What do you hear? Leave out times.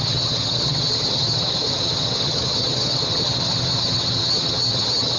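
Steady, high-pitched chorus of chirring insects, an unbroken shrill drone.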